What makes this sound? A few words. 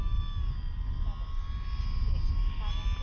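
model airplane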